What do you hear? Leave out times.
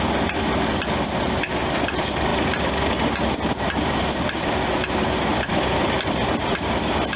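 Class 37 diesel-electric locomotive's English Electric twelve-cylinder engine running, heard close from alongside, with a steady engine note over dense clatter from wheels and track.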